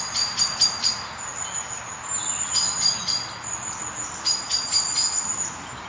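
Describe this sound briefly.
A small songbird repeating short, rapid, high-pitched trilled phrases, one after another with brief gaps, over a steady low rush of background noise.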